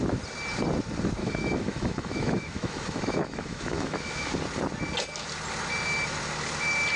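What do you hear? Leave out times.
Ex-Channel Tunnel RFS diesel-hydraulic narrow-gauge locomotive running as it moves slowly along the track.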